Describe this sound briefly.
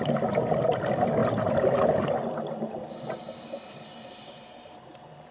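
A scuba diver breathing through a regulator underwater.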